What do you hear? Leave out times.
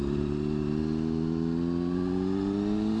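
Sport motorcycle engine accelerating in one gear, its pitch rising steadily as the bike pulls away.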